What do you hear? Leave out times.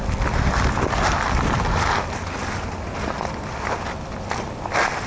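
Footsteps through brush, an irregular run of soft crunches and crackles.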